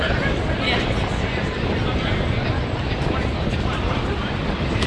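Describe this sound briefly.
Distant voices of young players and coaches calling out across the field, over a steady low rumble.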